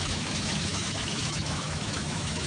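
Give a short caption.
Water trickling steadily into a shallow rock pool.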